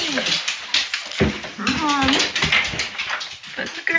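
Pet dogs whining in greeting: a string of short whines that rise and fall in pitch.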